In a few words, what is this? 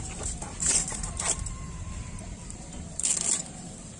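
rooster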